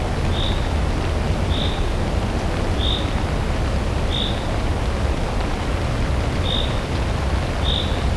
Lithuania, Utena, raining stops
binaural mics burried in the grass